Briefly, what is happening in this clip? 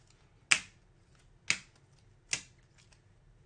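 Trading cards in clear plastic holders being set down and tapped one by one onto a wooden table while being sorted into stacks.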